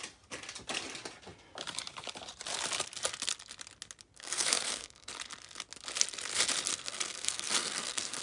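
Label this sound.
plastic bag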